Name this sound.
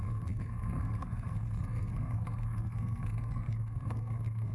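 wind noise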